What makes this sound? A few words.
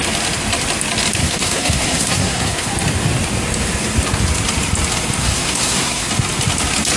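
rain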